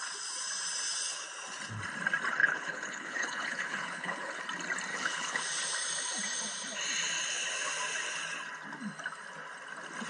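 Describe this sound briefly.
Scuba diver breathing through a regulator underwater.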